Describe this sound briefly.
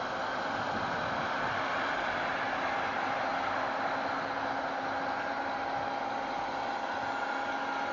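Radio-controlled scale construction machines running.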